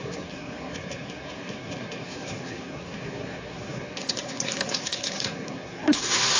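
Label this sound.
plastic bag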